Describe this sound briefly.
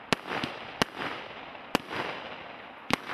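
TB156 Tropic firework battery firing.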